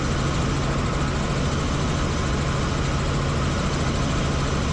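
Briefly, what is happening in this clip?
Helicopter in flight: steady, loud engine and rotor noise with a strong low hum.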